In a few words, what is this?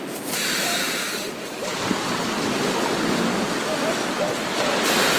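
surf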